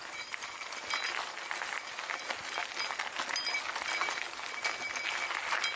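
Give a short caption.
Mountain bike rattling and clinking over a rough dirt and gravel trail.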